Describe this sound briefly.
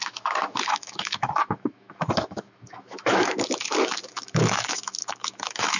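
Foil wrapper of a Panini Innovation basketball card pack crinkling and tearing as it is opened, with the cards sliding and clicking against each other as they are pulled out.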